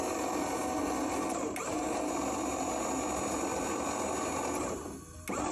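Maxon liftgate's electric hydraulic pump motor running under load to raise the platform. It cuts out about five seconds in, runs again briefly, then winds down with a falling pitch.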